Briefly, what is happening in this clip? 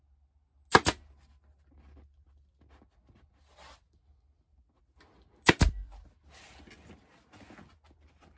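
Pneumatic staple gun firing staples into a mower seat cover: five sharp, quick cracks at uneven intervals. Between the shots there is a soft rustling and crinkling of the cover material being handled.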